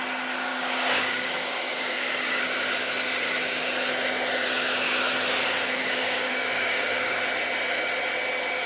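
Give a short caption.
Hand-held hair dryer blowing steadily: a rush of air over a steady motor hum.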